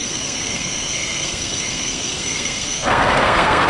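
Night insects, crickets, chirring steadily, one of them trilling in regular pulses. About three seconds in, a sudden cut to a much louder rush of noise: a car driving along a dirt road, tyres on the unpaved surface.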